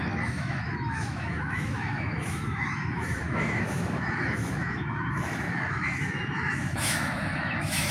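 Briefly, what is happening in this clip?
Crows cawing repeatedly.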